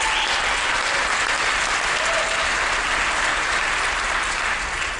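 Large audience applauding, the clapping dying away near the end.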